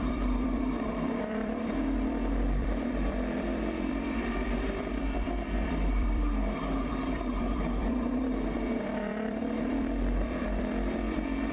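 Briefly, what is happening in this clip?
Pro truck race engine heard from inside the cab at racing speed, its pitch rising and falling over and over as the truck accelerates and lifts around the oval, with wind and chassis noise over it.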